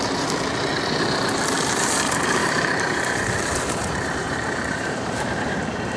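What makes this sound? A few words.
RC car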